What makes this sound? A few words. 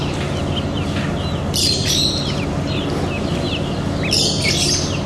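duckling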